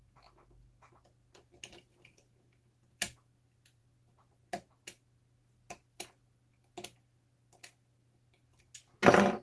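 Knife blade cutting and scraping through a copper trace on a cable-TV tap's circuit board: single sharp scratchy clicks a second or so apart, then a louder clatter of clicks near the end.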